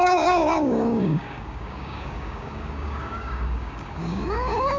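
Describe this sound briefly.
Black long-haired cat meowing loudly.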